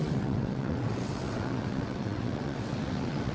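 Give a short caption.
Box truck's engine running as the truck drives slowly up the ramp onto a ferry's vehicle deck: a steady low rumble inside the enclosed steel deck.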